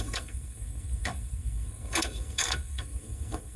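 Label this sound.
hand tool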